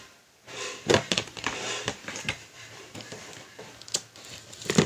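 Plastic storage box being opened: the lid unclipped and lifted off, with rustling and several sharp plastic knocks as it is handled and set aside. The loudest knock comes near the end.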